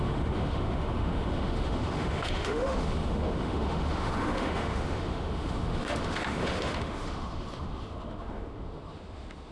København, Denmark - Denmark, country of the bikes
During the rush hour, no need to search the cars, there's very few. In Copenhagen, the rush hour is simply a downpour of bikes. It's of course very pleasant. Sound of the bikes on a pedestian and cycling bridge.